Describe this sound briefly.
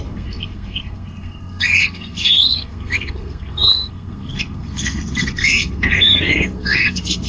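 Cockatiels and budgerigars in a nest box, chicks and adults, chirping and calling in many short, high notes that come in clusters with brief gaps.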